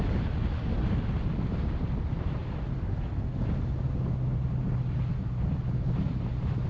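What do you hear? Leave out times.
Wind buffeting the microphone of a camera on a moving bicycle, a steady low rumble.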